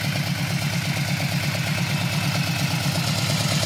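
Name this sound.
motorcycle engine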